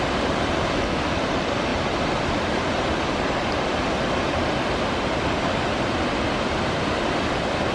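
Mist Falls, a large waterfall pouring down granite slabs, rushing steadily.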